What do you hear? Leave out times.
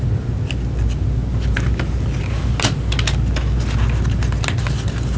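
Trading cards being handled: a few faint scattered clicks and light rustles.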